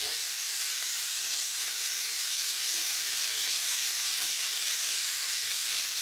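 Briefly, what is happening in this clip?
Sliced pork belly sizzling in hot oil in a nonstick frying pan.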